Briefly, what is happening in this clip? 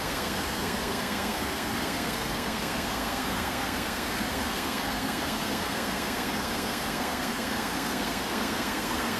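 Heavy rain pouring down steadily.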